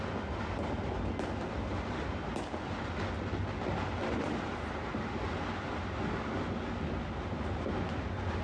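A steady din of many distant firecrackers and fireworks going off all across a city, with a few sharper, nearer pops standing out from it.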